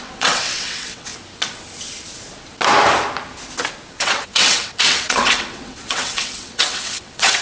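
Envelopes and mailers landing one after another on a wooden table: about ten papery slaps, each with a short slide, the loudest about three seconds in.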